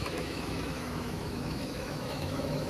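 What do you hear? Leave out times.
An OO gauge Lima GWR diesel railcar model running steadily around the track: a steady whir from its small electric motor and wheels rolling on the rails.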